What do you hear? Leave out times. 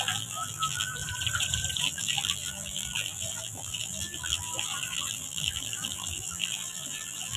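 Pond fountain spray falling onto the water surface: a steady hiss of splashing water.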